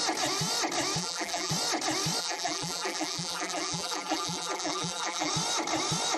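Mitsubishi diesel tractor engine cranking over on its electric starter, about five even compression strokes a second, without catching. It is being cranked on a shot of WD-40 used as starting fluid, which does not make it fire.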